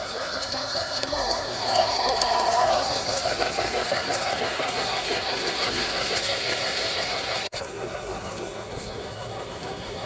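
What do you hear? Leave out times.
Toy Polar Express train set's electric motor and gears whirring steadily as the locomotive runs along its plastic track, with a fast rhythmic clatter.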